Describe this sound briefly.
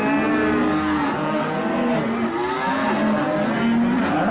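A herd of Devon cattle mooing constantly, many calls overlapping one another with hardly a gap.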